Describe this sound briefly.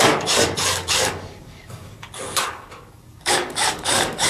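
Screws being driven out of a Samsung dryer's upper frame plate with a screwdriver or driver.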